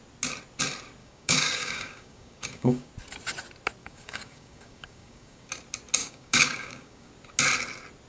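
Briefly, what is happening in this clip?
A metal nut and washer being spun by hand onto a steel threaded rod.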